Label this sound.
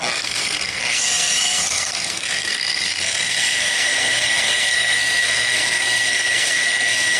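polisher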